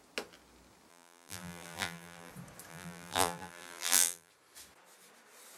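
Woodworking clamps and a curved plywood drawer part being handled on a cloth-covered bench: rubbing and scraping, with a few sharp clicks and knocks, the loudest about three and a half seconds in.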